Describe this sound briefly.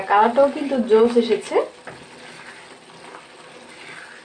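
Creamy milk-based pasta sauce sizzling in a non-stick pan while a spatula stirs it, a low steady sizzle.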